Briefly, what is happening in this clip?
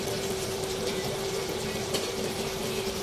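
Thick sauce bubbling around pork ribs in a nonstick pan, over a steady hum.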